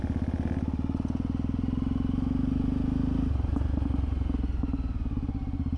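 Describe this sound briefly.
Motorcycle engine running close by as the bike is ridden along a dirt trail, a steady throb of firing pulses.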